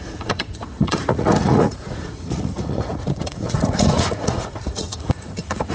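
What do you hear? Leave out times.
Bow floorboard of an inflatable boat being pried and pushed down onto its jointer. Irregular knocks of the hard board.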